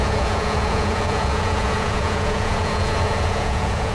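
Steady, loud drone of machinery running in a motor yacht's engine room: a low rumble with steady hums and a faint high whine, unchanging throughout.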